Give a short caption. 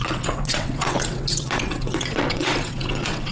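Close-miked wet eating sounds from chewing ripe blackberries.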